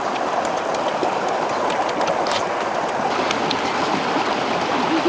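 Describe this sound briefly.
Steady rushing of a small stream cascading over rocks, with a few faint sharp ticks.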